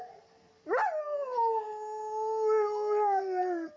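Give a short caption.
A dog howling.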